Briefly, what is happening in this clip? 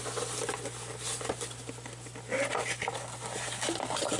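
Handling noise of cardboard boxes and card packaging.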